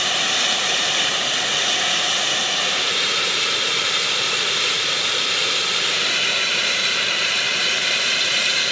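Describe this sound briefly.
GWR Castle-class steam locomotive 7029 Clun Castle standing with steam escaping in a loud, steady hiss, with faint steady tones over the rush.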